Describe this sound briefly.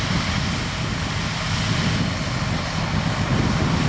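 Combine harvester and a John Deere tractor running side by side at steady working speed while the combine unloads corn into the grain cart: a continuous engine drone and machinery rumble with a broad hiss over it.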